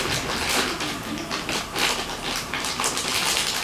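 Hands rummaging through packaging and small plastic toy figures: an irregular run of soft rustles and small clicks.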